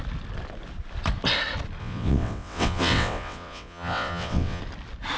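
Ice-climbing gear striking ice, sharp strikes about every second and a half, each followed by a short hiss.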